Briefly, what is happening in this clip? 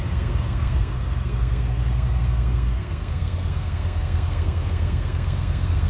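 Scania K280UB city bus's engine droning steadily at highway speed, heard from inside the passenger cabin.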